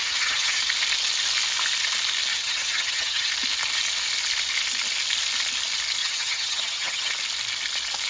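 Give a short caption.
Food deep-frying in hot oil: a steady sizzle with fine crackling.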